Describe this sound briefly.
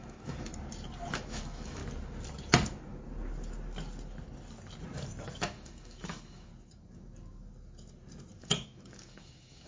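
Hands handling plastic computer cooling fans and nylon cable ties: light rustling with scattered sharp plastic clicks.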